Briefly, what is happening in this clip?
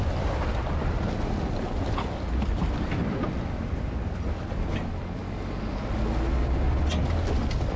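Wind rushing and buffeting on the microphone.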